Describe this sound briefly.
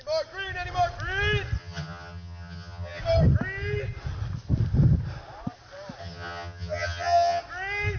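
Indistinct shouted voices of several people, calls that rise and fall in pitch, between loud bursts of noise.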